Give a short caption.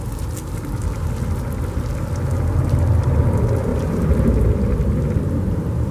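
A hand digging and rummaging through moist worm compost and damp cardboard bedding.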